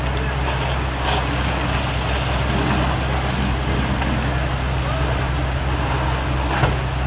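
Fire engine's engine running steadily, a continuous low hum under an even wash of noise, with one sharp click near the end.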